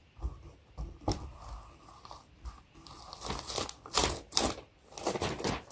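Two graphite pencils scraping hard across a large sheet of paper, with the paper rustling and crinkling as it shifts. Scattered strokes at first, then a denser, louder run of scratching from about three seconds in.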